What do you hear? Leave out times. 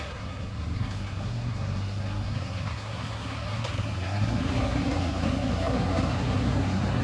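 A 4x4 vehicle's engine running under load on a rough track, its pitch shifting up and down as it works.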